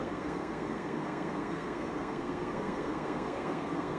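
Steady noise of a commercial kitchen's extraction hood and stove burners running, an even rush with a low hum under it.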